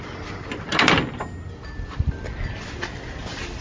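A door being opened: one short scraping rush about a second in, then a couple of faint knocks.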